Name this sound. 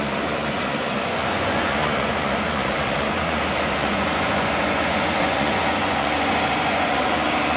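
tractor engine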